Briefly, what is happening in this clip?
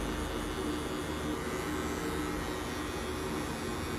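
Electric hair clipper fitted with a 0.5 guard, buzzing steadily as it cuts short hair to blend a fade.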